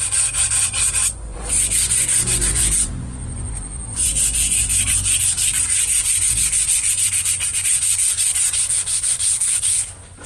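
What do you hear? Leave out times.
Sandpaper rubbed by hand over a wooden boat paddle: fast back-and-forth scratching strokes in long runs that stop and start several times. This is finish sanding to leave the blade smooth.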